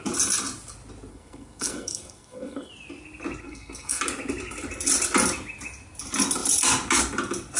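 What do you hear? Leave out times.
Small metallic clicks and clinks of hand tools on copper wire and an outlet's terminal screws as the wires are bent around the screws, scattered and irregular.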